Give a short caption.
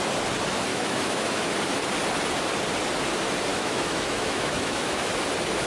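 Mountain stream water rushing steadily, an even, unbroken noise without any distinct splashes.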